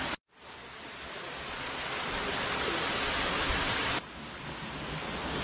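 Small waterfall splashing down a series of mossy boulders: a steady rushing of falling water. It cuts out for an instant about half a second in, then swells back up, and drops in level about four seconds in.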